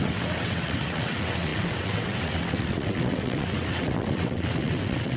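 Floodwater rushing and churning past a bus as it wades through a flooded street, with wind buffeting the microphone and a low steady hum underneath.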